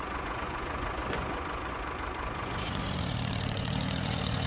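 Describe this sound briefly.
Tractor engine running steadily.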